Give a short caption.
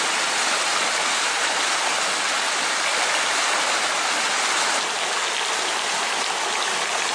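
Rushing stream: a steady, even wash of water noise, changing slightly in tone a couple of times.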